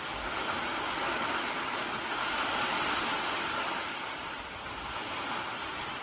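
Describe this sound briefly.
Heavy wind-driven monsoon rain pouring down in a steady rush.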